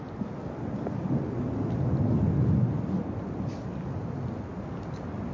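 Steady outdoor background noise, a low rumble with a light hiss and no distinct events.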